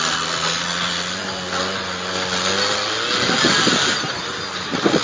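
Off-road trial jeep's engine working hard as it climbs a steep rocky slope, its pitch wavering as the throttle is worked. In the second half there are rougher, rattling stretches.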